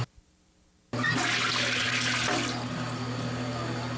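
After a brief drop to silence, a toilet flushes: a loud rush of water starts about a second in and tapers off after a couple of seconds.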